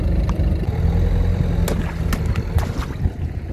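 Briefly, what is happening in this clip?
Car engine running at low speed while the tyre rolls onto a pile of dried petals, crushing them, with a few sharp cracks.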